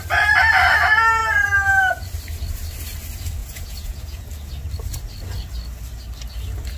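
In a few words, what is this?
rooster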